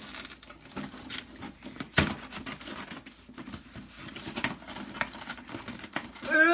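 Cardboard and plastic packaging of a 10-inch Funko Pop box rustling and crinkling as the figure is worked out of it, with scattered small clicks and a sharp knock about two seconds in. A short vocal exclamation near the end.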